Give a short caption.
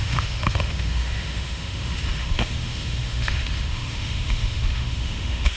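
Wind buffeting the microphone on a moving tour boat, over the rumble of the boat and the rush of its churning wake. A few sharp knocks cut through.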